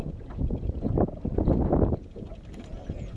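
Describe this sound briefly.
Wind buffeting the microphone in irregular gusts, over choppy water lapping against the side of a small open boat.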